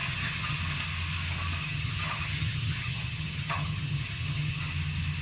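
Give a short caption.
Food sizzling and frying in a pan on a gas stove, with light stirring, over the steady low hum of a kitchen range hood fan.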